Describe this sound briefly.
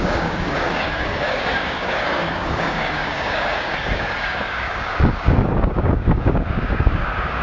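Level-crossing bell ringing rapidly over wind rumble on the microphone.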